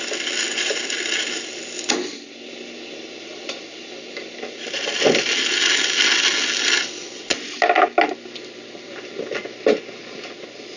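Miniature cannon's fuse hissing as it burns down, then a sharp crack as the cannon fires. This happens twice; the second shot is followed by a few small clattering knocks.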